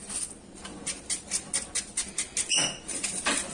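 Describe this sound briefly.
Knife slicing an onion thinly on a cutting board.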